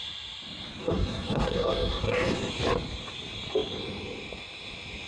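Steady hiss of argon shielding gas flowing from a TIG torch before the arc is struck. A few light knocks and clicks come between about a half and three and a half seconds in, as the filler rod and torch are handled at the workpiece.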